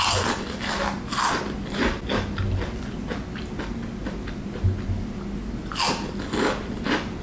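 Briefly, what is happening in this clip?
Pipcorn heirloom-corn cinnamon twists being bitten and chewed.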